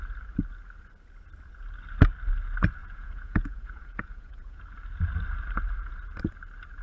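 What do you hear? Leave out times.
Stand-up paddleboard being paddled.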